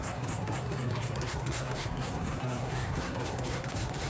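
Trigger spray bottle spraying foaming whitewall tire cleaner onto a tire's sidewall, over a low steady hum.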